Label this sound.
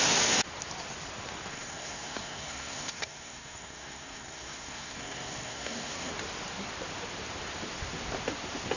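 insects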